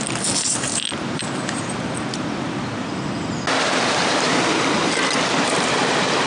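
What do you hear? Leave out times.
Pebbles and stones clinking and knocking together as a hand turns them over on a stony riverbank, a quick scatter of sharp clicks.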